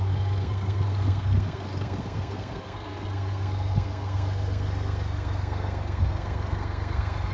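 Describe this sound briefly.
1994 Honda Acty mini truck's small three-cylinder engine idling steadily, its level swelling and fading.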